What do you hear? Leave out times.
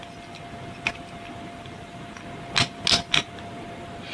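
Hard homemade naphthalene (mothball) heart pieces tapped and clicked against each other by hand.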